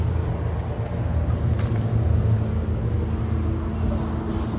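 Steady high-pitched insect chorus from the forest, over a low rumble, with a single sharp click about two seconds in.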